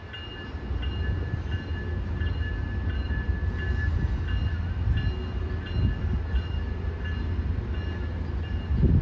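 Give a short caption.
Amtrak passenger trains rolling slowly through the station.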